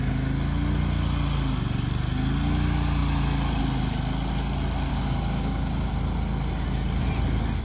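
Argo 8x8 amphibious ATV's engine running hard as it pushes through river water, its pitch swelling up and down twice, over the splashing and churning of water thrown up by its tires.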